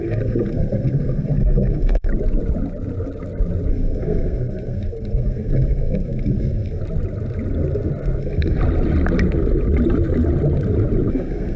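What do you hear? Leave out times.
Muffled underwater noise heard through a camera's waterproof housing, with a few bursts of bubbling from scuba divers' exhaled air.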